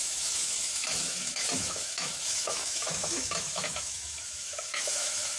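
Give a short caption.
Wooden spoon stirring diced onion in oil in a stainless steel pot, knocking and scraping irregularly against the pot's side and bottom, over a steady sizzle. The oil is not yet fully hot, by the cook's own account.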